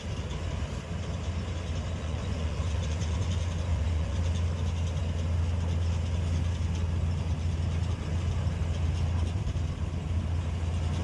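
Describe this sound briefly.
Swaraj 8200 combine harvester's diesel engine running steadily while harvesting, a constant low hum.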